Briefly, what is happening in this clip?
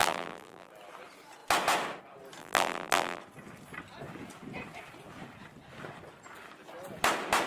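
Firearm shots from a competitor running a 3-gun stage. They come in quick pairs and short strings.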